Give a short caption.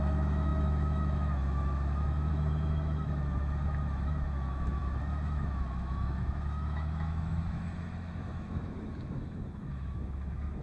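John Deere tractor's diesel engine running under steady load as it pulls a Horsch seed drill away, growing gradually fainter. A high, slightly wavering whine runs over the engine sound.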